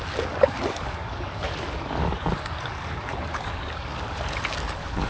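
Kayak paddles dipping into calm water, with splashing and dripping from the blades over a steady low rumble. There is one short, louder knock just under half a second in.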